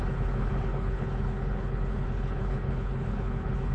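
Tractor engine idling steadily, heard from inside the cab.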